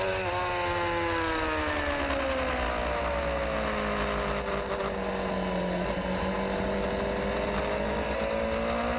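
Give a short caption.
Suzuki GSX-R 750's inline-four engine heard from the rider's seat, rising and falling in pitch as the throttle is opened and closed through corners.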